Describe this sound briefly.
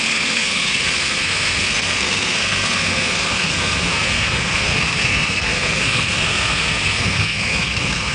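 Suzuki scooter's engine and the road and wind noise of riding, muffled through an action camera's waterproof housing: a steady, even noise with no breaks.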